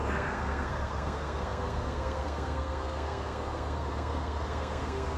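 Fast-flowing shallow river water rushing over a stony bed: a steady, even rush with a low rumble.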